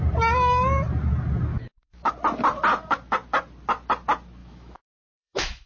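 Hens clucking, a quick run of about nine short clucks. Before them comes a louder, slightly rising high-pitched call of under a second, and near the end one short harsh burst.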